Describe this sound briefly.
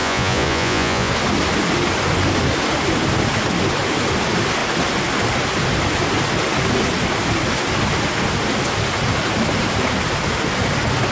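A steady, even hiss with no distinct knocks or voices, like rain or wind noise.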